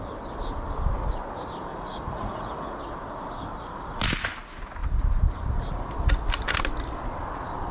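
A single shot from a Ruger bolt-action .22LR rifle about three and a half seconds in, one sharp crack. About two seconds later comes a quick run of four or five metallic clicks, the bolt being worked to eject the spent case and chamber the next round.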